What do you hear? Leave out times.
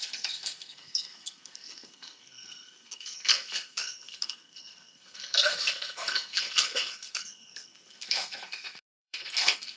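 Irregular metallic clinks and knocks from a steel tire-clamping stand being worked, its jaws and hand wheel clattering as a truck tire is handled and clamped.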